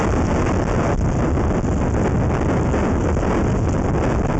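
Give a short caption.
Loud, steady wind rushing over the microphone of a camera mounted on a moving motorcycle, mixed with the motorcycle's own riding noise.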